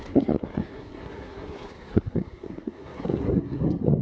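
Mountain bike ridden fast down a dirt trail: tyres rolling on dirt with wind buffeting the microphone, and sharp knocks and rattles from the bike over bumps, several in the first second and a couple more a little after two seconds in.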